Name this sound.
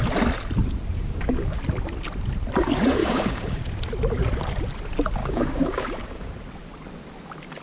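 kayak paddle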